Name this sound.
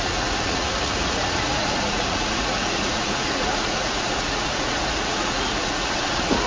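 vehicle engine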